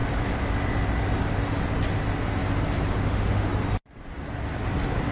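Steady background noise with a low hum, with no voice. About three and a half seconds in it cuts out completely for a moment, at a cut between two recorded segments, then comes back.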